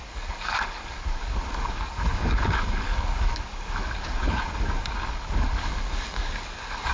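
Wind buffeting the microphone: a gusty low rumble that rises and falls, with a sharp click about half a second in.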